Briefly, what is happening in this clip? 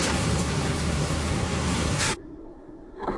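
A pine fidget spinner flicked by fingers, a few light clicks over a steady low hum.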